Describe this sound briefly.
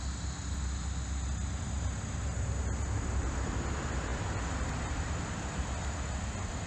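Steady rumble and tyre hiss of traffic on a four-lane highway bridge overhead, heard from beneath the concrete deck.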